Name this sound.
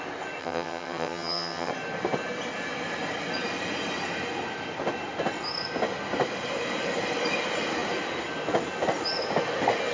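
crossing bell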